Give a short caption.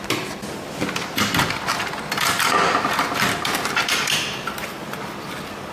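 Irregular plastic clicks, knocks and short scrapes from an HP Pavilion dv6000 laptop's plastic case being handled and taken apart.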